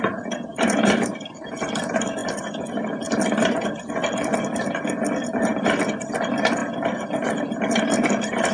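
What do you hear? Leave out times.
Hand-cranked zakuri yarn-reeling tool running: its cast-iron gear wheel drives a wooden frame reel that winds yarn, whirring steadily with a fine rattle of clicks.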